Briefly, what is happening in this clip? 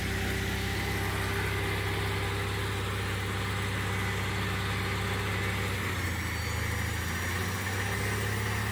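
The engine of a homemade mini crane running steadily at raised revs.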